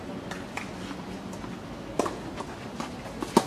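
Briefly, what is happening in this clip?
Tennis rackets striking the ball in a doubles rally.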